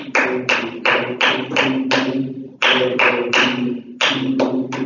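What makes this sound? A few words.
hand clapping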